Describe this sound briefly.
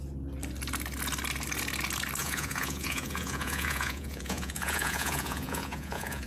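Ducks dabbling their bills in a shallow trough of water and feed.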